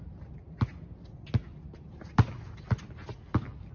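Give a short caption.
Basketball dribbled on a hard court.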